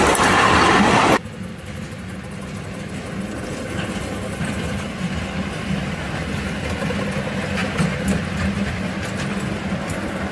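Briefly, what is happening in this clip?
Miniature live-steam locomotive running on a garden railway with its riders, a steady rolling and working sound from the engine and its wheels on the track.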